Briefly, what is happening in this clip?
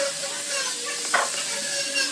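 Pine wedge pieces being set down and pressed into place on a glued wooden tabletop.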